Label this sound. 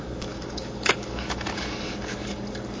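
plastic model parts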